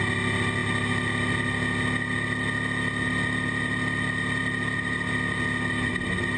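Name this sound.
motorcycle engine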